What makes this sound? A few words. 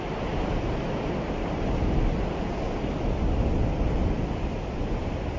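sea waves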